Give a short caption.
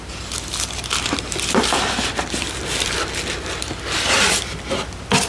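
Paper packing rustling and crinkling as it is pulled out of a cardboard box and handled, in bursts with short quiet gaps and a few sharp clicks.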